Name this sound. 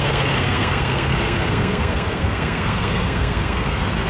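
ambient noise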